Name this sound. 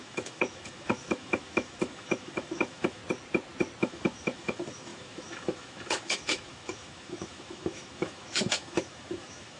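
tool strikes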